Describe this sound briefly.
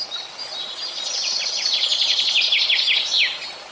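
White-throated kingfisher giving its whinnying trill.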